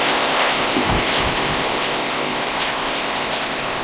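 Shallow river water rushing steadily, with a few faint splashes as elephants wade and a keeper throws bowlfuls of water over them.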